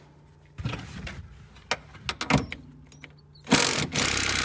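Impact wrench hammering a rear strut's top mount nut loose on a Honda Civic: a loud burst of about a second and a half near the end. Before it come a few knocks of the tool and socket being handled.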